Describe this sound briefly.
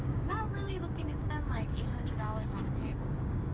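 Steady road rumble inside a moving car's cabin.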